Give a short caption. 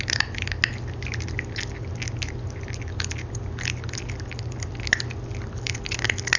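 Small dogs crunching and chewing hard homemade sweet potato dog cookies.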